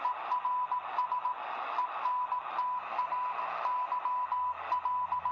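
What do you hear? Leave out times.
Morse code from the ARRL station W1AW's code-practice transmission near 3581.5 kHz, received on a Degen DE1103 shortwave radio: a single tone of about 1 kHz keyed on and off in a steady, even rhythm, computer-sent, over a constant hiss of band noise.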